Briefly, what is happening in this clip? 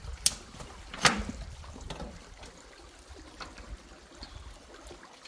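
Water sloshing and trickling around a person wading at a culvert mouth while sticks are raked out of a beaver-dam clog, with irregular sharp knocks and clatters of wood and the rake.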